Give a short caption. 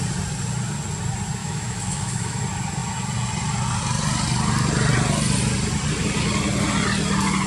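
Steady low hum of motor vehicle engines.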